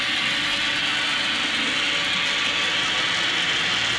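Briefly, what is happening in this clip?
Roco N-scale BR101 model electric locomotive running with its ESU sound decoder on.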